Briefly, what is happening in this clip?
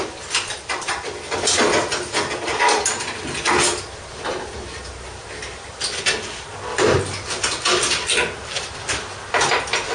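Sheet-metal scuttle panel of a VW T25/T3 bus being rocked and pulled free by hand after its seams and spot welds were cut: irregular metallic knocks, clatters and scrapes, with the loudest knocks spread through.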